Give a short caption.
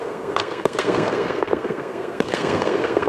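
A consumer firework battery (Röder Blackboxx 'Süßes Gift') firing shot after shot, with bursts of stars and dense crackling.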